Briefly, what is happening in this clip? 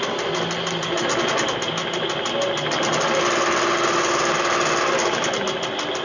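INNOVA longarm quilting machine, guided by its AutoPilot computer, stitching a quilting pattern in a rapid, even needle rhythm.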